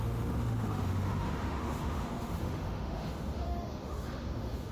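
Outdoor ambience: a steady low rumble, heaviest in the first second, with a few short faint chirps scattered through.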